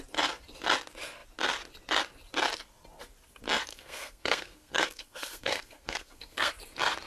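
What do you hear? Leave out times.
Close-miked chewing of a mouthful of flying fish roe (tobiko).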